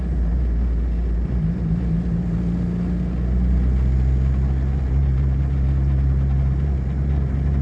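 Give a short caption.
Car engine running while driving, heard from inside the car with a low steady hum and road noise.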